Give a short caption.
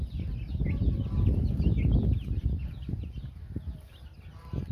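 A flock of young chicks peeping constantly in many short high chirps while they peck at grain.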